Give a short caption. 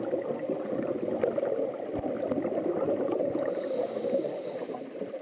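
Scuba diver's breathing heard underwater.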